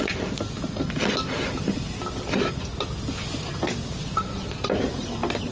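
Cleaver chopping red bell pepper on a wooden chopping block: sharp knocks of the blade striking the wood, about once a second and irregular.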